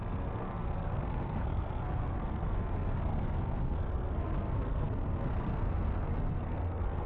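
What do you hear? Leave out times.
Loud, steady wind noise rumbling on the microphone of a camera carried on a moving bicycle.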